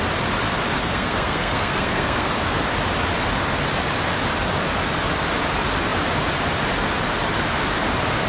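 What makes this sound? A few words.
stream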